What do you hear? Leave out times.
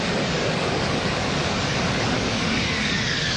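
AV-8B Harrier II jump jet's Pegasus turbofan, a loud jet roar as the jet hovers and comes down in a vertical landing.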